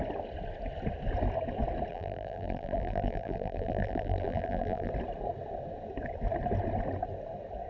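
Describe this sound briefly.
Underwater noise heard through a waterproof camera housing: a steady, muffled rush and gurgle of water and air bubbles from divers' breathing gear.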